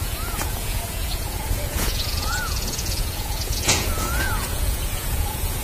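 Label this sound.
bird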